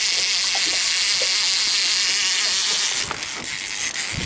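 A fishing reel's drag buzzing steadily as a hooked fish pulls line off. It stops about three seconds in, and a few clicks of the reel follow.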